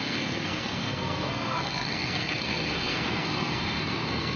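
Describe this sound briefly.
Light cargo truck's engine running as it drives slowly along a busy street.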